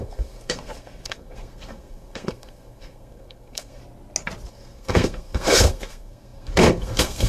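A sealed cardboard trading-card box being handled and opened with a plastic box cutter. Scattered light clicks and taps come first, then a few louder scraping, tearing sounds in the second half as the cutter goes over the box.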